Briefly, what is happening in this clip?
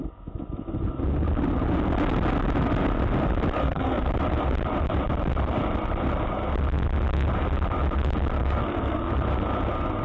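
An Avid Flyer's inverted Rotax 582 two-stroke engine and wooden three-blade propeller running, heard loud from inside the cockpit.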